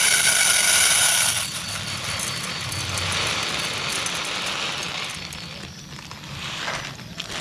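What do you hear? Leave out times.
Dry rice poured from a bag into an aluminium camping pot.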